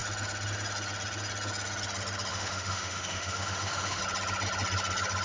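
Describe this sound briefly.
Holden 202 inline-six engine running on a stand at a fast idle, with a steady mechanical clatter. The engine has a freshly fitted camshaft and new lifters, and is being brought back to idle at the carburettor.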